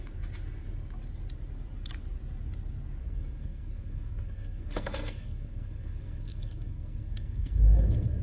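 Light metal clicks and a short clink as a steel charge pump retainer plate is handled and seated by hand on a hydraulic pump housing, over a steady low background rumble. A dull thump comes about seven and a half seconds in.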